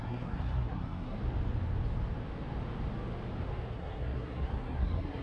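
Steady low rumble of a car driving on city streets, picked up by a camera mounted on the outside of the car: road and engine noise with the surrounding traffic.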